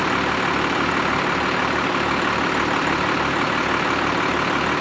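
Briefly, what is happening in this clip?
Cummins 5.9-litre straight-six diesel of a 1997 Dodge Ram 3500 idling steadily.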